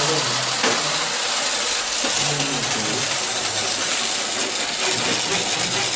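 1950s French Hornby O gauge 20-volt electric locomotive hauling tinplate coaches round three-rail tinplate track, its motor and gears whirring and its wheels rattling over the rails in a steady clatter. It is running on about 16 volts from an old Triang controller, below its rated 20 volts. A single sharp click comes about half a second in.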